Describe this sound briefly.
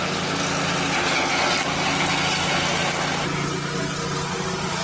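Combustion engine of an agria 9500 remote-controlled track mower running steadily under load while it mows and mulches tall grass and brush.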